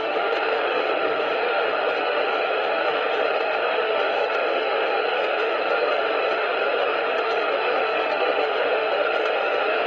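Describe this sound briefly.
Steady, loud static hiss.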